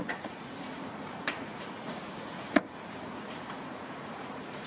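Knife chopping melon on a cutting board: several sharp knocks a second or more apart, the loudest near the middle, over steady background noise.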